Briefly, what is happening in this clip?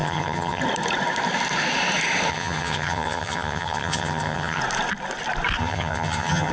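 Scuba diver breathing through a regulator underwater.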